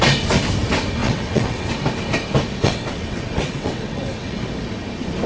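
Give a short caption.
Passenger train coach running on the rails, wheels clacking over rail joints at irregular spacing.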